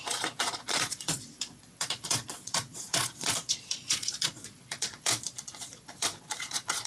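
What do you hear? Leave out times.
Irregular sharp clicks and taps of hands handling the metal and plastic parts inside the opened underside of a Dell Studio 1535 laptop, around its cooling heatsink and fan, with a couple of brief pauses.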